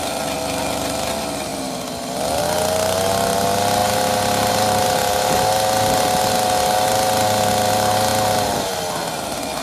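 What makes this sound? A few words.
cultivator engine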